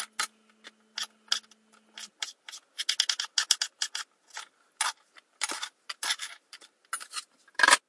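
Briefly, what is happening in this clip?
A kitchen knife chopping pickled cucumbers on a wooden cutting board: fast runs of sharp taps, pausing now and then.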